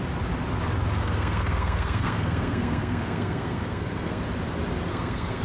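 Steady, distant rumble of a receding Boeing 737-800 jet airliner's CFM56 engines, mixed with road traffic noise, swelling for a couple of seconds about half a second in before easing back.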